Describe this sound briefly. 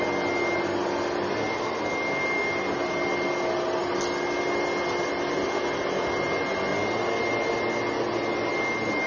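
A Dyson ball upright vacuum cleaner running on a carpet, picking up spilled powder.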